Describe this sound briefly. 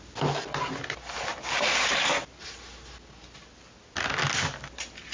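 Clear plastic clamshell and foam packaging being handled and pulled apart by hand: several bursts of crinkling and rustling plastic with clicks and knocks.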